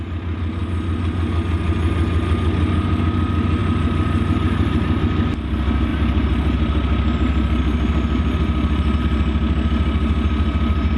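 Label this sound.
tank engine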